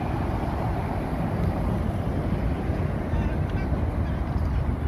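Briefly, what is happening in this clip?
Road traffic at a junction: car, van and bus engines running, with a steady low rumble.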